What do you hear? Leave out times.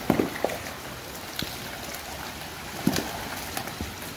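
A pen of crowded crocodiles being fed: scattered sharp knocks and splashes as thrown food lands and the crocodiles scramble and lunge for it, over a steady hiss of water.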